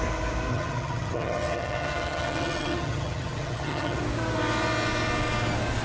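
Diesel freight locomotive air horn blowing a chord: a long blast starting about a second in, a short one about four seconds in, then another long one, over the steady low rumble of the locomotive engines.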